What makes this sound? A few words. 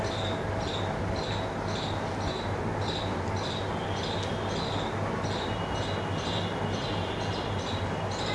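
insect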